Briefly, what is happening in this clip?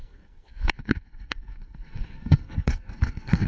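Irregular sharp clicks and knocks with rubbing noise from a GoPro strapped to a poodle's back, jostled as the dog moves about.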